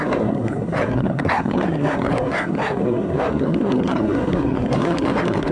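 Strong wind buffeting the microphone in a steady rumble. Over it, about five short vocal sounds come from two dogs, an English Mastiff and a Giant Schnauzer, as they play-fight, between a half and three seconds in.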